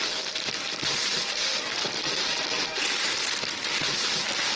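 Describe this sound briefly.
Wrapping paper being ripped and crumpled off gift boxes by hands tearing frantically: a dense crackling rustle broken by sharper tears.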